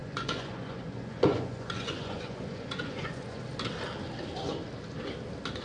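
Metal spatula scraping and knocking against a wok as sliced fish cake and fish balls are stir-fried in hot oil, over a steady sizzle. The strokes come irregularly, about ten of them, the loudest about a second in.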